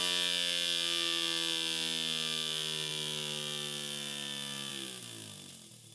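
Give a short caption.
Suzuki GSX-R 125's single-cylinder four-stroke engine through a MIVV MK3 slip-on exhaust, revving.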